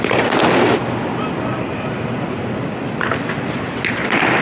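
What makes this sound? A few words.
baseball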